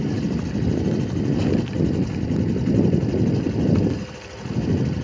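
Motorcycle riding along a rough gravel road: the engine runs under a loud low rumble that swells and dips, easing briefly about four seconds in.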